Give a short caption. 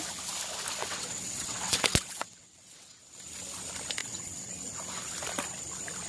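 Dense reed and grass stalks swishing and rustling against the camera and clothing as people push through them on foot, in quick irregular brushes.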